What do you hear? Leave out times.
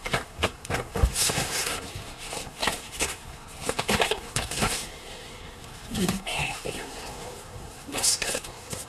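Paper tags and journal pages being handled. The sound is quiet and made up of scattered rustles, light clicks and taps.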